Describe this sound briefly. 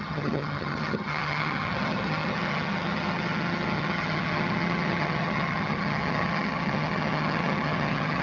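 Case 970 Agri King's six-cylinder diesel engine running, with wind buffeting the microphone.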